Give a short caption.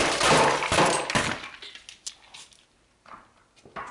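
Shattered windshield glass being pried and broken out with a metal bar.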